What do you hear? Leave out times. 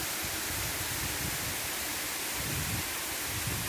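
Waterfall cascading down a rock face into a pool: a steady, even rush of falling water, with occasional low rumbles.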